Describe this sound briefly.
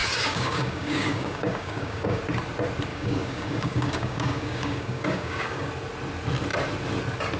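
Plastic casing of an iPhone dock clock radio being handled and worked with a small tool during teardown: irregular scrapes, rubs and clicks.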